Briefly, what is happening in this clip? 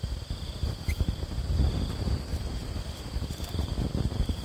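Insects trilling in two steady high-pitched tones, one of them coming and going, over a low rumbling noise.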